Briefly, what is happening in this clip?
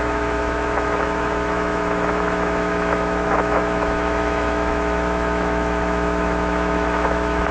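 Steady electrical hum with a faint hiss on the open radio voice channel between transmissions.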